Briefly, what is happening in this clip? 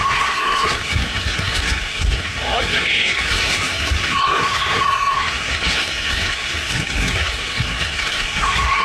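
Moving passenger train running on the track, with steady rumble and wheel clatter.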